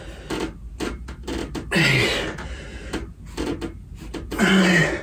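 A man's voice grunting with hard, breathy exhalations on the effort of pull-up reps, twice about two and a half seconds apart, each falling in pitch.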